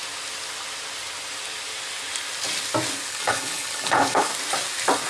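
Sliced capsicum, onion and carrot sizzling in oil as they are stir-fried on a high flame. A steady hiss at first; from about halfway a spatula scrapes and knocks against the pan as the vegetables are stirred, with the loudest strokes a little before the end.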